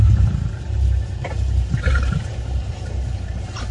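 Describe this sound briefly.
Lions feeding on a warthog carcass: scattered tearing and crunching sounds over a continuous low rumble that swells several times.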